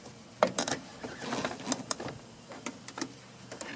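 Plastic car door trim panel being handled and pulled away from the door: a scattered series of sharp plastic clicks and light rattling.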